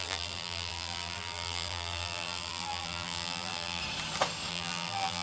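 Electric RV patio awning motor running steadily as the awning rolls out, a low hum that shifts slightly about halfway, with a few light clicks from the awning arms.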